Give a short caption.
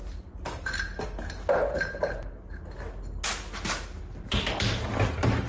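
Toiletry bottles, jars and containers being handled and set into a wood-grain storage box on a shelf: a string of light knocks, clicks and rubbing.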